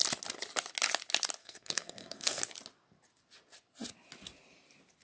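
Foil wrapper of a Pokémon booster pack crinkling as it is pulled open and the cards come out, for about three seconds; then a few faint clicks of the cards being handled.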